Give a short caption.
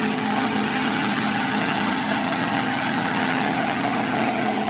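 Lifted Chevrolet Silverado pickup doing a burnout.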